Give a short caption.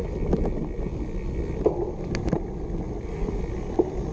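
Cyclocross bike riding fast over bumpy grass: a steady rumble and rattle from the tyres and frame, with scattered sharp clicks.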